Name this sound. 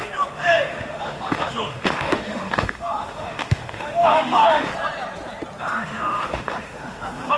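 voices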